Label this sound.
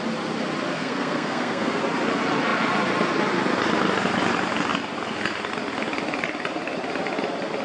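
vehicle engine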